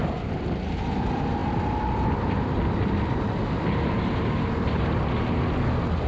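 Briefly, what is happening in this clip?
Kart's Honda GX200 single-cylinder four-stroke engine running hard on track, its pitch rising and falling with the throttle through corners.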